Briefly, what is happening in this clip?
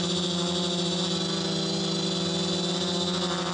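Multirotor drone's electric motors and propellers running in flight, heard close up from a camera mounted on the craft: a steady, loud hum of several stacked tones.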